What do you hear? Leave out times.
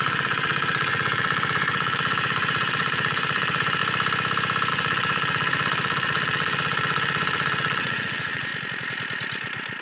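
Single-cylinder 5 hp diesel engine driving a water pump, running steadily with an even knocking beat.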